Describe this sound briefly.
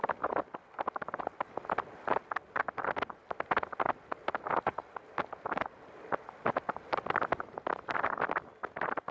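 Catrike 700 recumbent trike rolling fast along a paved trail, with a continual, irregular rattling crackle of short clicks.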